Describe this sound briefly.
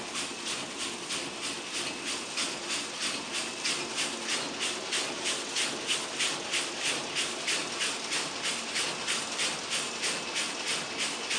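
Van de Wiele VTR33 carpet weaving machine running at speed: a loud, steady mechanical clatter of rapid, evenly spaced beats as the loom weaves.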